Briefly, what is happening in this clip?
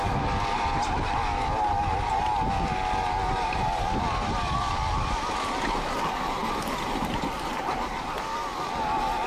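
Mountain bike ride down a dirt trail: wind buffeting the camera microphone along with tyre and chassis rattle.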